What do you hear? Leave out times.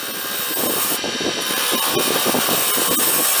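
Wood lathe running while a gouge cuts the spinning algarrobo wood.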